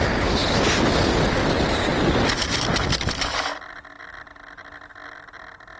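Radio-controlled model airplane coming down into grass: a steady rush of air over the onboard camera, then a quick run of knocks and scrapes as the airframe hits and skids along the ground, cut off sharply about three and a half seconds in when the plane comes to rest, leaving only a faint steady hum.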